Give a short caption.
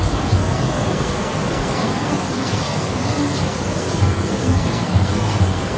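Steady background hiss with a low hum, and faint, short high chirps scattered through it.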